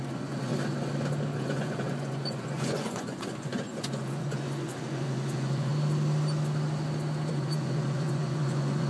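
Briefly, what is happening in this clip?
Heavy engine running steadily with a low hum.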